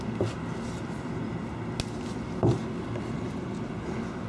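A few scattered clicks as gloved fingertips press the edges of an iPad 4's replacement glass digitizer so that it pops into the bezel. The loudest click comes a little past halfway, over a steady low room hum.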